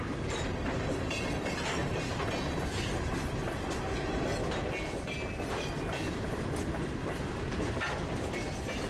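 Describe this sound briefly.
Freight train of covered hopper cars rolling past at close range: a steady loud rumble of steel wheels on rail, with repeated clickety-clack from the wheels crossing rail joints.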